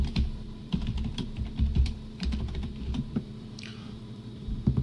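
Typing on a computer keyboard: a quick run of keystrokes for about three seconds, then a couple more keystrokes near the end.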